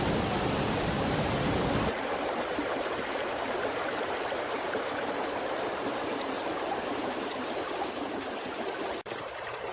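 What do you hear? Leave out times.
Waterfall: rushing water as a steady, even noise that shifts abruptly in tone a few times.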